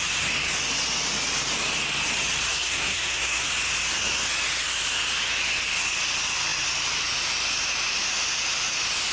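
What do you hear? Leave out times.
An 8 gpm pressure washer spraying steadily from a long wand: a continuous high-pressure water hiss striking the deck lattice and vinyl siding, with the machine's steady hum underneath.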